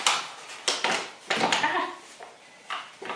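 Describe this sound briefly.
Paper flour packet rustling and being shaken and tapped to empty the last of the flour into a drinking glass, with a string of short knocks and crinkles.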